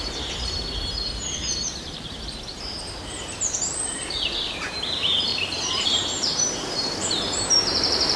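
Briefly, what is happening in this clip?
Outdoor garden ambience: several small songbirds chirping and singing short fast trills over a steady low background noise.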